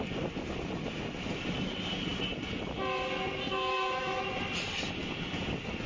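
Passenger train clattering along the rails at speed, heard through an open coach door with rushing wind. A little after two and a half seconds in, the train's horn sounds once, a chord of several notes held about a second and a half.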